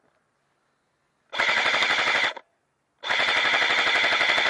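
Airsoft rifle firing two full-auto bursts, one about a second long and then one of nearly two seconds after a short pause, each a fast, even rattle of shots.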